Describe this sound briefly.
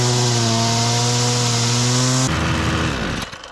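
Ryobi 25cc two-stroke string trimmer pull-started with a few pulls, catching and idling with a wavering pitch.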